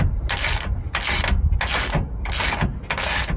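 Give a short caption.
Scattered metallic clinks and taps of tools on the rear brake drum and hub, over a low background rumble.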